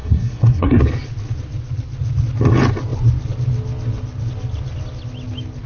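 Barn owl tearing at a rabbit carcass in a nest box: short bursts of rustling and scraping in the wood shavings, once about a second in and again about three seconds in, over a steady low hum.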